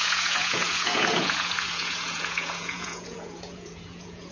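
French fries deep-frying in hot oil in a kadai, just after going in: a loud, dense sizzle that eases to a quieter, steady sizzle about three seconds in. A faint steady hum runs underneath.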